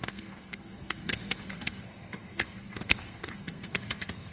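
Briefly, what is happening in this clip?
Ground-fired fireworks, without aerial shells, going off: an irregular run of sharp pops and cracks.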